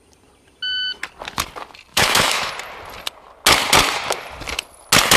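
A shot timer beeps once, about half a second in. After that a pistol-caliber carbine fires quick pairs of shots in separate groups, about a second and a half apart, as it is fired on several targets in a timed drill.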